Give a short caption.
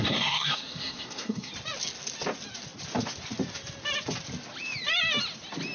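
German Shepherd puppies yelping and whining in play: short, high, wavering cries.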